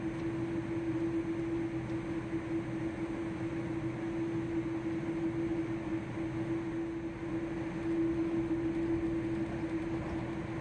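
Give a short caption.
Airliner cabin noise while taxiing: a steady rush of ventilation air with a constant hum from the engines at idle, unchanging throughout.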